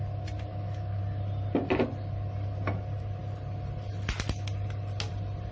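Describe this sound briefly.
Whole spices (cinnamon, green cardamom, cloves) crackling in hot mustard oil in a pan: scattered sharp ticks and pops over a steady low hum.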